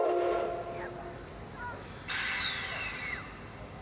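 C56 steam locomotive's whistle gives one short, loud blast that dies away within about a second. About two seconds later a burst of steam hisses for about a second, with a falling pitch in it.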